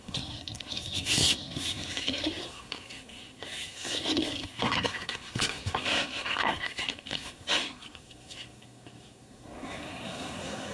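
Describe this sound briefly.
A knife blade cutting through leather against a plastic cutting mat: uneven scraping, tearing strokes with small clicks and taps. The strokes come in short runs.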